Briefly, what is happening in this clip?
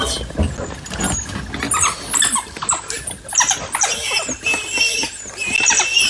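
African wild dogs feeding on a warthog: a run of short rustling and tearing sounds.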